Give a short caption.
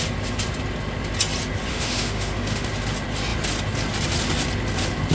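Kitchen sounds.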